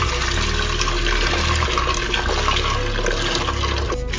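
Water pouring from a kettle into a stainless steel pasta pot with a perforated insert, a steady splashing stream that dies away about four seconds in as the kettle empties.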